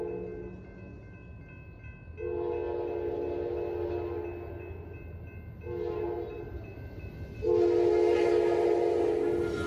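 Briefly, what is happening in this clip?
Amtrak passenger locomotive's horn sounding the grade-crossing signal: two long blasts, a short one and a final long one.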